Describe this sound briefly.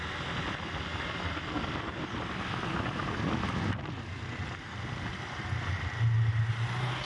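Motorcycle engine running while riding, with wind rushing over the microphone.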